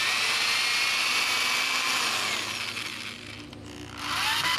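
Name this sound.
electric drill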